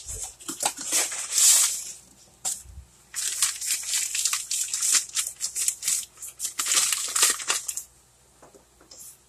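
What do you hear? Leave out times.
A bag of cornstarch crinkling and rustling in a series of short bursts as it is handled and scooped from with a measuring spoon.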